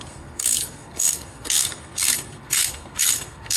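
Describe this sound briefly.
Hand ratchet wrench clicking as it tightens down a nut extension: a short quick run of clicks, a pause.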